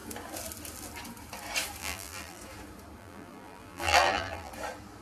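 Plastic spatula scraping along a nonstick frying pan and under a metal ring mould as it lifts the mould out, with light scrapes and clinks and a louder clatter about three and a half seconds in.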